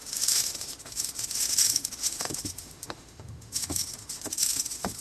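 A hooked bass splashing and thrashing at the surface as it is drawn in by hand, in bursts of splashing mixed with sharp rattling clicks of tackle.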